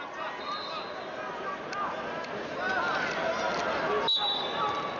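Arena crowd noise at a wrestling tournament: many voices shouting and talking over each other. A steady high whistle-like tone comes in a little past halfway.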